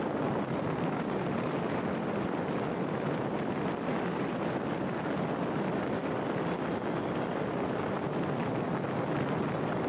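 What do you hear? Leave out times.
Steady rush of wind on the microphone mixed with tyre and road noise from a vehicle driving along a race track, with no clear engine note. The level stays even, without revving or gear changes.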